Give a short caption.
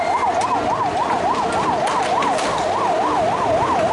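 Emergency vehicle siren warbling fast and steadily.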